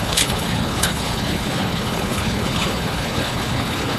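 A man bites into and chews a piece of crispy breaded, deep-fried copperhead snake; the frying has softened its rib bones. A couple of faint crunches come about half a second and a second in, over a steady low background hum.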